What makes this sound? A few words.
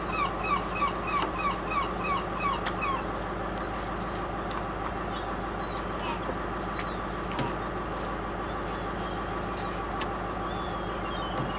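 engine hum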